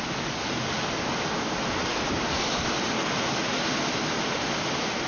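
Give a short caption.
Rough sea breaking and churning against a rocky shore: a steady rush of surf and foaming white water.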